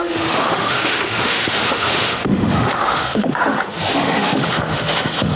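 Wooden boards being handled and fitted into place against the shed's siding: a few irregular sharp knocks of wood on wood, with rubbing and scraping between them.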